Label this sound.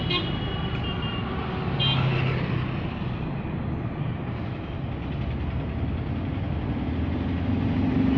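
traffic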